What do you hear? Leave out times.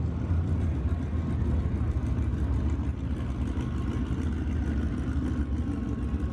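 Modified high-performance car engines idling with a deep, steady rumble, with voices in the background and a few short rising whistles.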